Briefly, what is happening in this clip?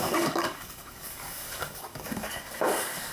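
Hands handling the cardboard packaging inside a camera box: rustling and scraping of cardboard and paper.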